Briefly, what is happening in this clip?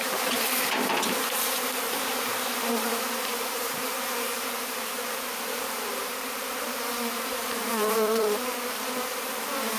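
Honeybees buzzing in a steady hum around an opened hive.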